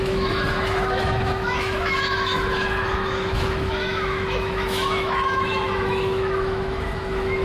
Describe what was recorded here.
indoor freizeitaktivitäten, project: : res´onanzen - neanderland - social ambiences/ listen to the people - in & outdoor nearfield recordings